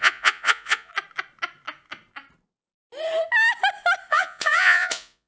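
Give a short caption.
A woman laughing hard in several bouts of rapid, breathy pulses.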